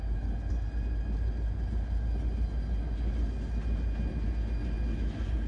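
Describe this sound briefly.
Diesel locomotives rumbling slowly through a grade crossing, a heavy low engine rumble with a steady high-pitched squeal over it.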